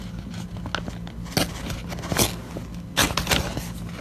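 A paper business reply envelope torn by hand: several short, quiet rips as the postage-paid corner is torn off.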